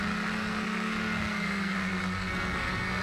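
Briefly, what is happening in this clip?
Quadcopter's electric motors and propellers whining steadily, heard from the aircraft itself. The pitch wavers gently up and down as the throttle changes in flight.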